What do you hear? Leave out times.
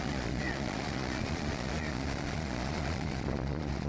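Ocean surf breaking and washing up a rocky sand beach, with wind buffeting the microphone.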